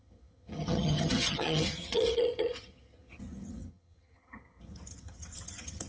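A dog vocalising: about two seconds of loud, noisy barks or growls starting just under a second in, followed by fainter sounds.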